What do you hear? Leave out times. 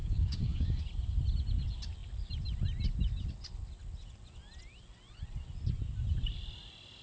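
Outdoor field ambience: small birds chirping and trilling throughout, over a steady high hiss.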